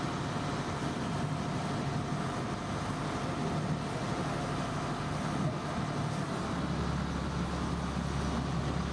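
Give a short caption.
Vaporetto water bus engine running steadily.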